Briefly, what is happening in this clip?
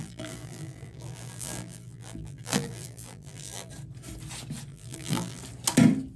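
Water sloshing and splashing in a toilet tank as a towel soaks up and wrings out the last of the water.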